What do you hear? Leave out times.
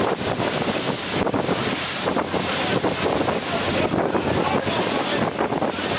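Wind buffeting the microphone over the steady rush of water and spray from a boat running fast on open sea.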